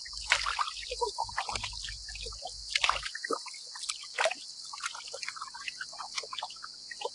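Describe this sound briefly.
Small waves lapping and splashing irregularly against a plastic kayak hull, with quick sloshes and drips.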